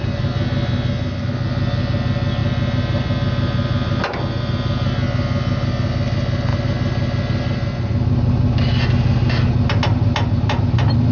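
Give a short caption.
A Ram pickup truck's engine running steadily at low speed while the truck backs up to a dump trailer's hitch.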